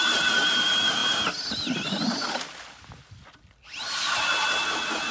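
Cordless drill turning a 180 mm ice auger through lake ice, its motor whining steadily. About one and a half seconds in the whine dips and wavers, then stops; just before four seconds it spins up again and runs steady until near the end.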